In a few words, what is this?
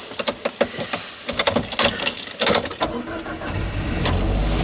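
truck engine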